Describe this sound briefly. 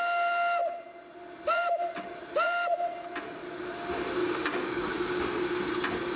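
Steam locomotive whistle.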